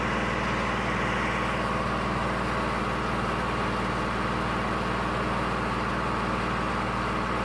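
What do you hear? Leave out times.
Zetor 5211 tractor's three-cylinder diesel running steadily while driving a PTO dynamometer (engine brake) for a power test.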